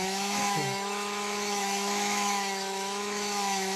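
Petrol brush cutter (strimmer) running at high revs while cutting long grass: a steady, high-pitched engine drone whose pitch wavers slightly as the line meets the grass.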